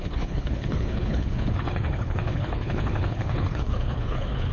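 Steady low rumble of a ship's engine running underway, with a fine rapid pulsing over it.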